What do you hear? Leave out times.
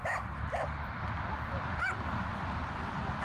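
Cockapoo puppy yapping.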